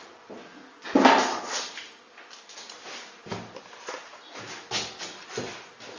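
Scattered knocks and clatter of objects being handled, the loudest about a second in.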